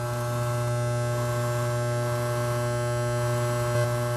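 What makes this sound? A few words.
electrical hum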